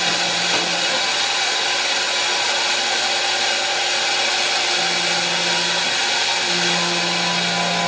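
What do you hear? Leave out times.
CNC router spindle running and cutting into a black sheet.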